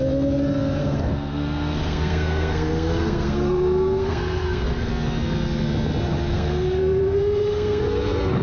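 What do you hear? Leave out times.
Yamaha R1S's crossplane inline-four engine at high revs on track, its pitch rising and falling again and again with throttle and gear changes, under loud wind rush on the microphone.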